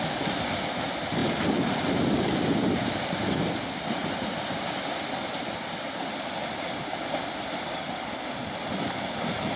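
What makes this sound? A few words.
ship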